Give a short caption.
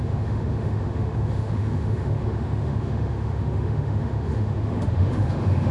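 Cummins ISL9 six-cylinder diesel engine of a 2011 NABI 40-foot transit bus, heard from inside at the rear of the bus, running with a steady low rumble.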